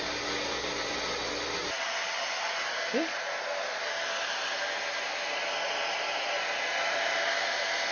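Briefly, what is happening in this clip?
Hand-held hair dryer blowing steadily.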